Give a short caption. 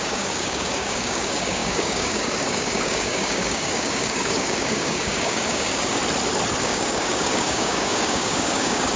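A wood campfire crackling quietly, with a few sharp pops.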